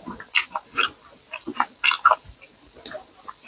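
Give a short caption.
Close-up mouth sounds of a person chewing raw vegetable and seafood salad.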